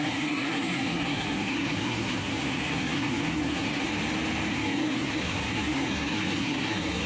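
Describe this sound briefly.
Diesel engines of a Case 770 backhoe loader digging and a John Deere tractor, running steadily with a constant hum.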